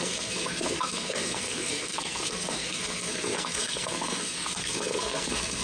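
Bathroom faucet running a steady stream into the sink, with small scratchy ticks as a makeup brush is swirled and scrubbed in a wire mesh strainer under the water.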